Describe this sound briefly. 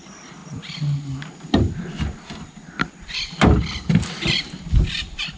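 A handful of irregular knocks and taps in an aluminium jon boat.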